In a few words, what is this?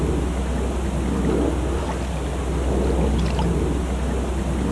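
water lapping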